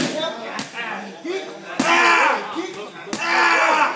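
Muay Thai strikes landing with sharp smacks, four in all, the loudest about halfway through. Right after each of the last two, a voice calls out in a long held shout.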